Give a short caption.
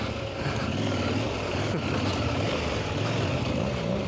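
KTM 890 Adventure R's parallel-twin engine running at low revs as the motorcycle crawls along a rough forest track.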